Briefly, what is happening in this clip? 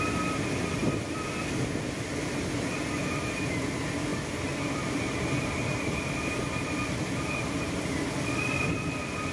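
Storm wind blowing across a squid-jigging boat's deck, a steady rush rumbling on the microphone, with a high wavering whistle through the rigging and wires that swells and fades.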